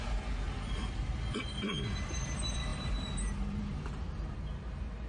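Steady low rumble of slow road traffic, with trucks and buses idling and crawling in a jam. Two sharp clicks come close together about one and a half seconds in.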